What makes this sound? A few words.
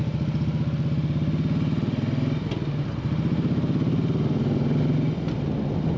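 motorcycle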